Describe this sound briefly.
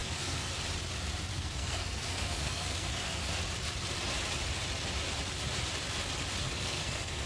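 Heavy rain beating on a car's windshield and roof, heard from inside the moving car over the steady low rumble of the car driving on a wet freeway.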